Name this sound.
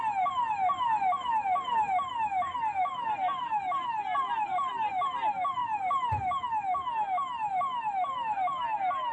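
siren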